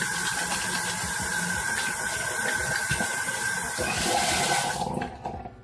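Bathroom sink tap running while hands are washed under it, with a faint steady whine in the flow. The water briefly gets louder, then the tap is turned off about five seconds in, leaving a few faint clicks.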